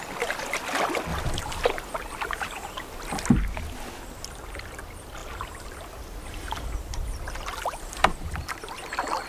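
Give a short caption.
Canoe paddling.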